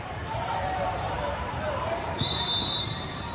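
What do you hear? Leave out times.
Basketball game sounds on a hardwood court in a large hall: a ball bouncing and scattered voices of players and spectators.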